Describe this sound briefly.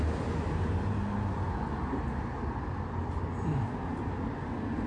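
Road traffic on a city street.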